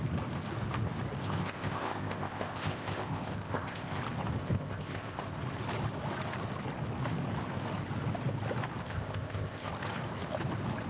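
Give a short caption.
Wind rumbling on the microphone over the wash of small waves on a bay shore, steady throughout with faint little splashes.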